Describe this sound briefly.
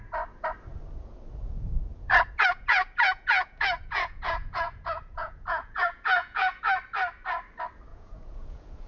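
Wild turkey yelping.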